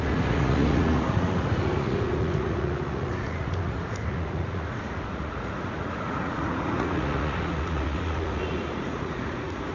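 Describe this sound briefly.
Street traffic.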